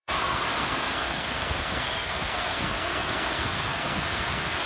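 Thameslink electric train running along the track, a steady rolling rumble and hiss that starts abruptly about half a second in, mixed with heavy wind buffeting the phone microphone.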